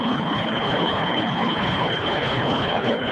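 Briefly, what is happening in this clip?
B-52 bomber's jet engines passing over.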